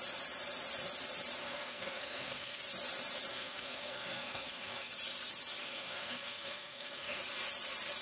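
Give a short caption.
Victor oxy-fuel cutting torch hissing steadily as it cuts through 30 mm Hardox steel plate.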